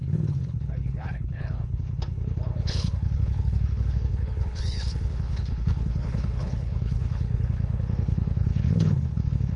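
Polaris RZR side-by-side's engine running steadily at low revs as it crawls over rock obstacles, with a short rise in revs about eight and a half seconds in.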